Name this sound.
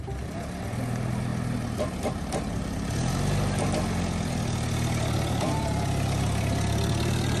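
jeep engine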